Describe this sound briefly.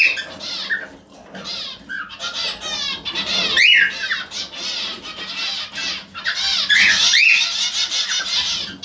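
Cockatiels calling while mating.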